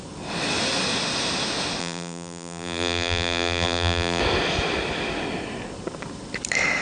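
A person breathing slowly and softly through the nose: two long breaths, the second longer, with a few faint clicks near the end.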